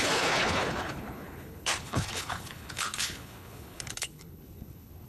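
Gunfire in a shootout. A loud double-barrelled shotgun blast with a long echoing tail comes at the start, then several sharper single shots about one and a half and two and a half seconds in. A quick run of clicks follows near four seconds.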